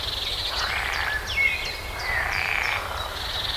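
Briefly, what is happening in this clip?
A roosting flock of birds calling all at once: a dense chorus of short, overlapping calls with a few louder ones standing out here and there.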